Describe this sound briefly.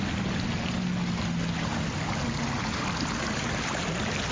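Shallow floodwater splashing and sloshing as someone wades through it along a street curb, over a low steady hum.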